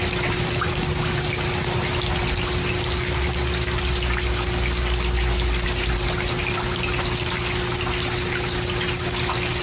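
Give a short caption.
Steady rain falling, with many small drip ticks over a faint steady hum.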